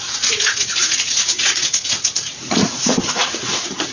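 Cardboard shipping box being handled and its packing tape picked at and pulled: a run of small scrapes and crinkles, with a few heavier knocks about three seconds in.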